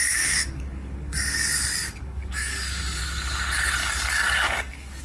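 Aerosol can of TRESemmé styling mousse hissing as foam is sprayed into a palm, in three spurts: a short one ending under a second in, another about one and a half seconds in, and a longer one of about two seconds near the end.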